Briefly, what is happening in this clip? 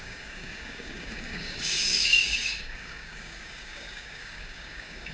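Scuba diver breathing through a regulator underwater.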